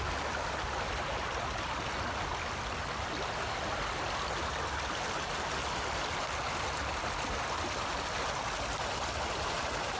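Swollen, muddy woodland stream running fast over its bed: a steady rushing of water.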